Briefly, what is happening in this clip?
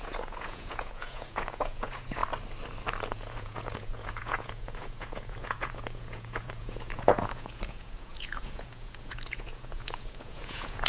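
Close-miked chewing and biting of dolmas (stuffed grape leaves), with many small, irregular wet mouth clicks.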